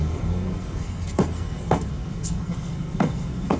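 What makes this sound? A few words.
boot footsteps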